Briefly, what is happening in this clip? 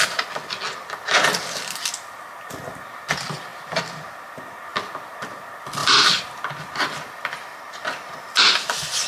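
Kitchen knife slicing a crisp green bell pepper on a plastic cutting board.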